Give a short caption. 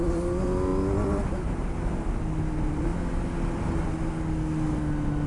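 Kawasaki Z900 inline-four engine heard from the saddle.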